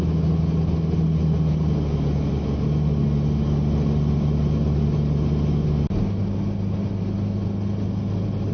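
Classic car's engine running steadily at motorway cruising speed, heard from inside the cabin with road noise under it. About six seconds in, the sound breaks off suddenly and resumes with a different engine note.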